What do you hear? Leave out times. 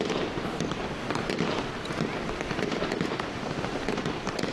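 Aerial fireworks display: a dense, continuous run of bangs and crackles from bursting shells.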